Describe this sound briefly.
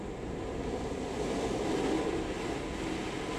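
Christ Aquatus Prime rollover car wash running on a van.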